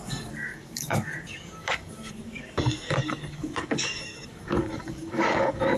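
Irregular clicks and light taps from plastic wire clips being pressed onto the plastic rim of a washing machine tub and the wires being handled. The loudest click comes about a second in.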